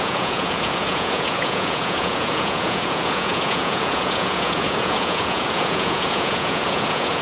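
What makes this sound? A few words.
rain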